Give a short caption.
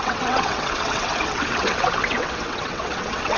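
Steady rushing of flowing river water.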